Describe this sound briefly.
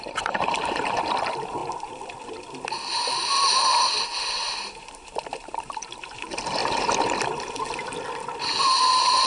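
A scuba diver breathing through a regulator underwater.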